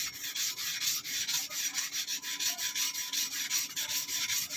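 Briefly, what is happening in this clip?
Hand sanding of a steel cleaver blade with an abrasive strip: a fast back-and-forth scrubbing rasp.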